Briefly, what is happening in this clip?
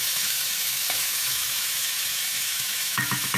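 Chayote cubes, onions and bacon lardons sizzling steadily as they brown in a nonstick pot, stirred with a wooden spoon that scrapes and clicks against the pot.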